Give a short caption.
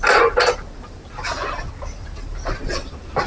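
A cloth rag being pulled out and rubbed over a motorcycle's fuel tank: scattered soft rustles and light clicks.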